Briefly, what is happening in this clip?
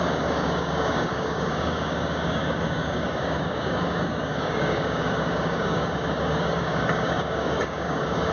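Link-Belt 210 LX hydraulic excavator running.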